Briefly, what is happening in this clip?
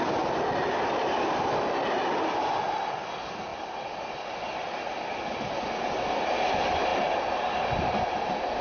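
Trains passing close by in several takes cut together, the sound changing abruptly at each cut: an electric locomotive rolling past.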